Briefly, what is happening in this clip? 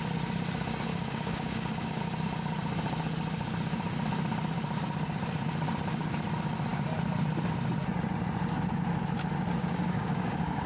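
A steady low mechanical hum under the hiss and bubbling of thin gravy boiling hard in a large flat pan.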